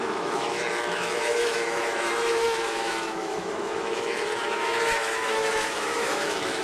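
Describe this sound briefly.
Late model stock car V8 engines running at racing speed around a short oval, a steady multi-toned drone that rises and falls slightly as the cars lap.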